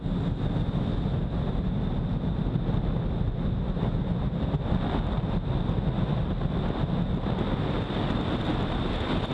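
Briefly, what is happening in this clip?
Heavy wind rush on the microphone of a Honda CBR250R ridden at speed, with its single-cylinder engine running steadily underneath. A thin, steady high whine sits above the noise.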